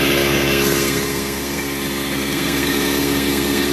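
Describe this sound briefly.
Small two-stroke engine of a TD40/FD40 brushcutter running steadily at a raised idle, about half throttle, during break-in of its new piston and cylinder block set.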